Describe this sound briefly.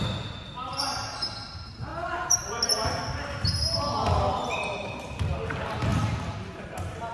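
Players' voices calling and talking during an indoor volleyball game, broken by several sharp thuds of the ball being hit and striking the wooden floor, in a large hall.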